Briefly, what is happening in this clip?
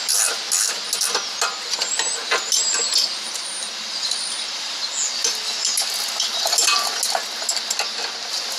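Hand ratchet wrench clicking as it turns a rear brake caliper bolt.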